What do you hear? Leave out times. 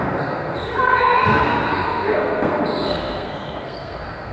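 Volleyball rally in a reverberant gym.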